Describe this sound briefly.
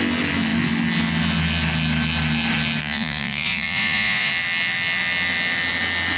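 Cordless electric hair clipper buzzing steadily as it cuts short hair at the side of the head, its hum shifting in pitch as it works.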